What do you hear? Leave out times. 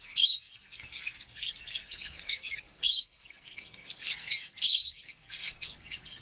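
Lovebird chick giving begging calls while being hand-fed from a syringe: rapid, repeated short squawks and chirps in quick runs, pausing only briefly.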